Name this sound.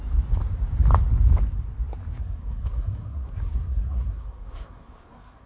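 footsteps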